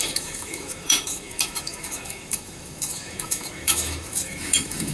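A steel spoon stirring tamarind paste into water in a glass bowl, clinking against the glass a few times, with the sharpest clinks about a second in and twice near the end.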